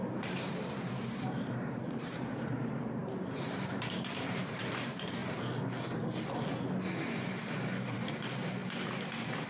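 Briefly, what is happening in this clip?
Aerosol spray paint can spraying in many short bursts and longer strokes with brief pauses between.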